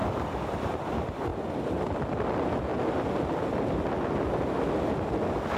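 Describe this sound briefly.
Steady rushing wind and tyre noise of a car driving on a wet road, heard from the cabin by the side window.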